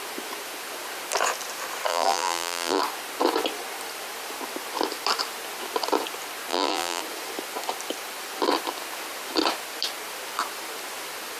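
A person biting and chewing dry chunks of kudzu starch: a dozen or so short, crisp crunches at irregular intervals, with brief quiet gaps between bites.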